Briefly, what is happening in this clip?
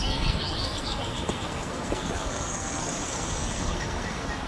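Lakeside ambience: a steady low rush of wind and water.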